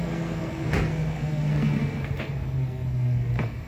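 MXA HÉV electric train's traction motor humming with a pitch that falls steadily as the train slows, the hum dying away just before the end. A sharp clack comes about a second in, with a few lighter knocks later.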